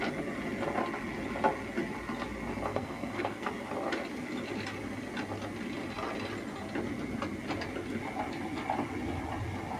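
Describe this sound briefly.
H0e-scale model train, a Posch Modell C50 narrow-gauge diesel locomotive pulling small metal coaches, running slowly on the track: irregular light clicking and ticking of the wheels over the rails and rail joints over a faint steady motor whine.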